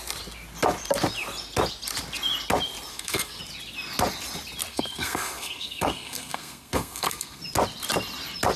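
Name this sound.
knife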